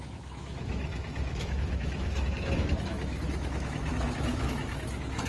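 Tata Ace mini-truck driving slowly past, its engine running and loudest about two to three seconds in as it goes by.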